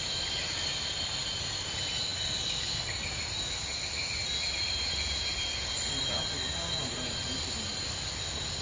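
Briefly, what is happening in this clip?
Tropical rainforest ambience.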